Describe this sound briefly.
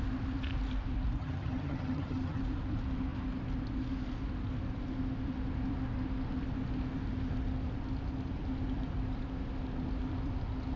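Wind buffeting an action camera's microphone while cycling, a steady low rumble, with a constant low hum underneath.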